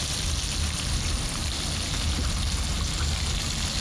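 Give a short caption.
Catfish pieces frying in oil in a pan on a portable gas camp stove: a steady sizzle.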